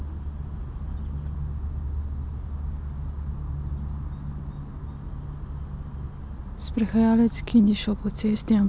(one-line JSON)
{"title": "tree crown poems, Piramida - opazovalka z drevesa", "date": "2013-03-23 17:13:00", "description": "spoken words, coldness and grayness", "latitude": "46.57", "longitude": "15.65", "altitude": "373", "timezone": "Europe/Ljubljana"}